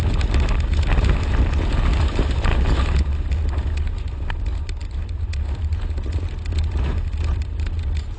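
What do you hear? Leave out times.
Off-road vehicle driving on a rough dirt track: a steady low rumble, with scattered knocks and rattles as it goes over bumps.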